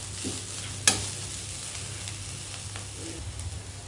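Chopped carrots and beans sizzling softly in a non-stick kadai over a low gas flame while a spatula stirs them, with a steady hiss and one sharp tap about a second in.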